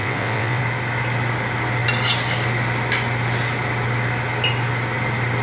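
Metal tongs clinking a few times against a stainless steel bowl as pasta is lifted out and twirled onto a plate, over a steady low hum.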